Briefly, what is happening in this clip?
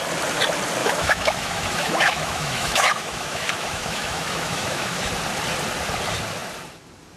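Stream water running and trickling over rocks.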